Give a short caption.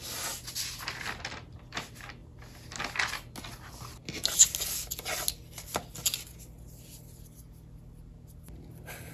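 Highlighter tips scratching across notebook paper in short strokes.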